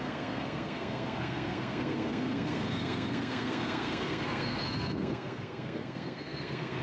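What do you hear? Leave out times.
Busy street ambience: motorbike traffic noise with voices in the background, in several stretches joined by abrupt cuts.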